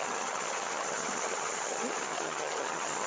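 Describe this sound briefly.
Steady outdoor ambience: an even wash of wind and water noise with a constant high-pitched hiss, and a few faint short sounds.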